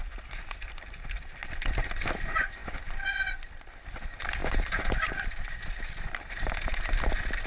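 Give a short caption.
Downhill mountain bike ridden fast over a rough, rocky trail: the bike and tyres rattle and knock continuously over the stones, with wind rushing over the microphone.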